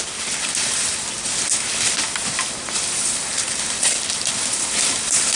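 Scattered crackles and snaps of dry leaves and twigs underfoot, barefoot steps through forest leaf litter, with a few more clustered near the end over a faint hiss.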